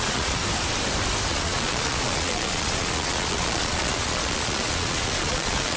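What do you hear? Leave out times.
Steady rain falling.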